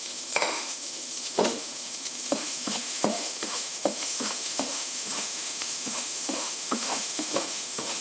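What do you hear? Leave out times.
Chopped vegetables sizzling in oil in a nonstick frying pan, stirred with a spatula that scrapes and knocks against the pan many times.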